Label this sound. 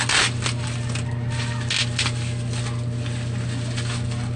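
plastic wrapping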